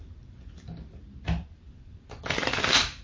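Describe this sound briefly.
A deck of tarot cards being shuffled by hand.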